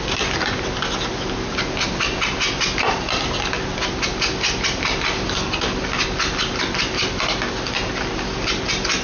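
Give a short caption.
A small craft sponge dabbing ink onto the edges of a die-cut cardstock label.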